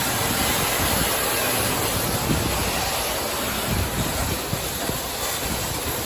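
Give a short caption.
LaserWash M5 touchless car wash running: water hissing steadily from the spray arm as the overhead gantry travels around the car.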